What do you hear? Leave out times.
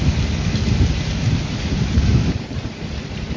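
Outdoor background noise.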